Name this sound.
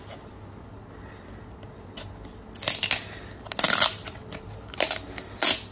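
tape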